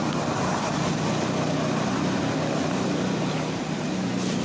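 Steady low hum of a running engine, easing off toward the end, with a brief high hiss just before it ends.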